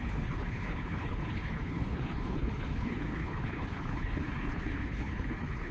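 Steady street ambience: a low traffic rumble with indistinct voices from a crowd of onlookers.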